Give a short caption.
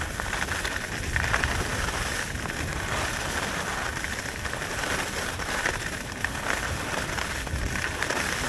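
Skis sliding and carving on groomed snow: a steady scraping hiss that swells and eases with each turn, with wind rumbling on the microphone.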